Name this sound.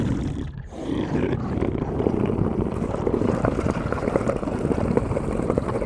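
growl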